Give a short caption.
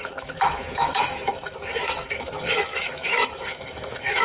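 Steel ladle stirring a watery curry in an aluminium pressure cooker pan, with repeated scrapes, clinks and knocks of metal on metal.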